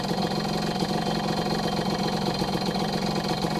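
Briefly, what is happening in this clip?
Modenas Dinamik 120 two-stroke single-cylinder engine idling steadily, with a leaking cylinder head gasket that blows air bubbles at the head joint.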